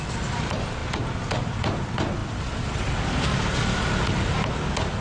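Cleaver chopping meat on a chopping block: five quick, evenly spaced chops, a pause of about two seconds, then four more. A steady low rumble runs underneath.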